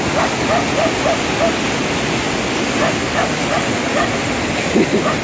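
Fast-flowing rocky river rushing steadily over rapids, with a run of short, high calls repeating a few times a second over the rush and a brief knock about four and a half seconds in.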